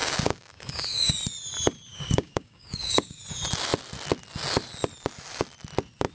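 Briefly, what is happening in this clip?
Firework batteries (cakes) firing in rapid succession close by.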